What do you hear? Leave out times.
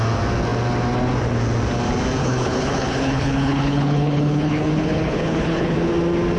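Raket 120 two-stroke kart engine running hard.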